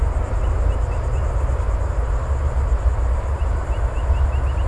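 Steady low rumble outdoors, with a small bird chirping faintly: a few short notes, then near the end a quick run of chirps that speeds up.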